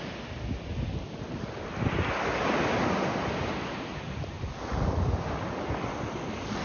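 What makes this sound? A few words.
sea surf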